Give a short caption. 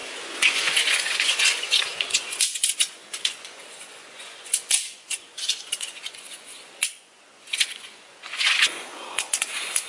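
Dry twigs and leaf litter crackling and snapping as they are handled and broken over a small smoking kindling fire, in many sharp, irregular clicks.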